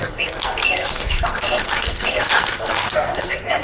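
Plastic-foil wrapper of a Panini Prizm basketball card pack crinkling and tearing as it is ripped open, loudest about two and a half seconds in.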